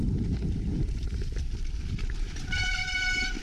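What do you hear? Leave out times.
Strong wind buffeting the microphone of a handlebar-mounted action camera as a bicycle rides over snow.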